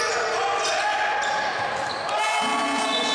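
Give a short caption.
Basketball game sound in an echoing arena: ball bouncing on the hardwood court with players' and spectators' voices.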